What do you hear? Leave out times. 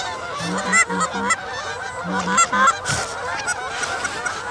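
A large flock of Canada geese honking continuously as it circles overhead, many birds calling over one another.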